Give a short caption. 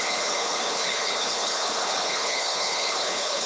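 Corded DeWalt electric drill running steadily as it bores a small starter hole into press board.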